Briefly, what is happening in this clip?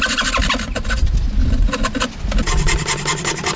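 Hand frame saw cutting through a wooden post with rhythmic back-and-forth strokes.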